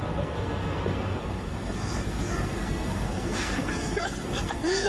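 Water gushing from a sheared-off fire hydrant: a steady rushing spray that shoots high into the air.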